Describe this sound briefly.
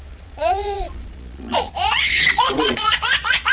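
High-pitched laughter.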